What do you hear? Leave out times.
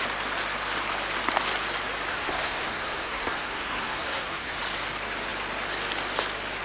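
Steady rush of running water from a creek, with a few faint brief clicks scattered through.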